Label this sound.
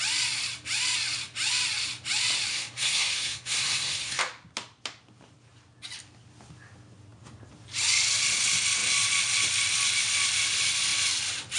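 toy robot motor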